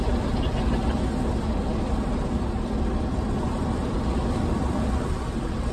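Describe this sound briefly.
Steady low road and tyre rumble inside the cabin of a Tesla Cybertruck on the move.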